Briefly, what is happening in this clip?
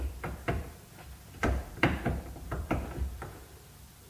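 Irregular clicks, knocks and light rattles of hands working among parts and wiring in a jet ski's engine bay.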